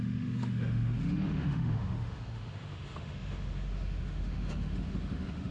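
Lifted pickup truck's engine running as it approaches and pulls in, with a brief rise and fall in engine pitch about a second in, then a steady low rumble.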